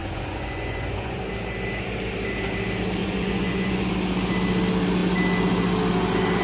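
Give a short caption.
Diesel engines of road-construction machines, a motor grader and a backhoe loader, running.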